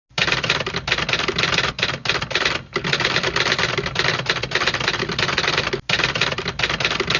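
Typewriter keys typing in a rapid, continuous run of keystrokes with a few brief pauses. The typing stops shortly before the end.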